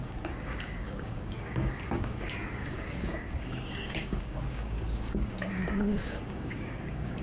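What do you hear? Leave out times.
Close-up eating sounds: chewing of curry and roti, with scattered sharp clicks and taps from fingers working food on steel plates.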